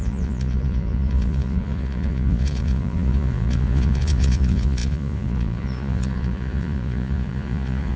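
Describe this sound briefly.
Cabin noise of a moving car: a steady low rumble from the engine and the tyres on the road.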